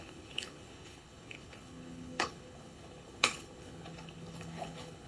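A few sharp clicks and taps of a plastic fork against a metal baking tray as food is picked at, the two loudest about two and a half and three and a half seconds in.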